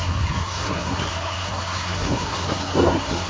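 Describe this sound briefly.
John Deere 7700 tractor's six-cylinder diesel engine running steadily under load while pulling a seven-furrow reversible plough through the soil.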